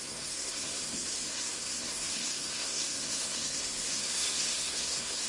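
Flour-dusted snapper pieces sizzling as they deep-fry in hot oil in a pot, a steady hiss.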